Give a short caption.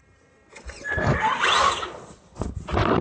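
Radio-controlled car's electric motor whirring in short bursts, rising and falling, as it drives across a wooden floor, with several loud thumps among the bursts.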